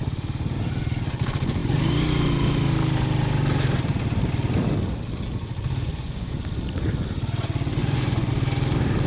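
Motorcycle engine running steadily while ridden. The engine note eases off about four and a half seconds in and picks up again a couple of seconds later.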